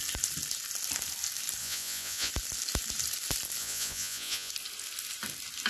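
Sliced shallots sizzling in hot oil in a small frying pan with mustard, cumin and fennel seeds, the start of a tempering. The sizzle is a steady hiss with scattered sharp pops and clicks, most of them in the first half.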